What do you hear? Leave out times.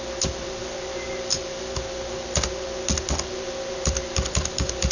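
Typing on a computer keyboard: a few separate key clicks.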